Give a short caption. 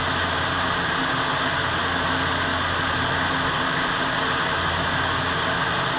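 Paint spray booth's ventilation fans running: a steady rush of moving air with a low hum underneath.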